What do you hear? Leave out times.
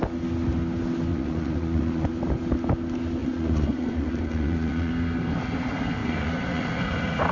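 Small motorboat's engine running steadily under way, a constant low hum, with wind on the microphone.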